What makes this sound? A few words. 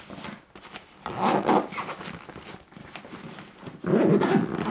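running water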